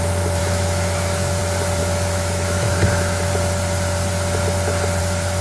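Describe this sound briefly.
Low steady electrical hum with a fainter steady tone above it and a soft background hiss, with a few faint ticks.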